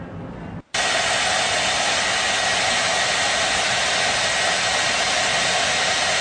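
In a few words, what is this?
air hiss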